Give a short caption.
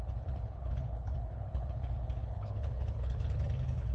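Steady low rumble of an idling vehicle engine.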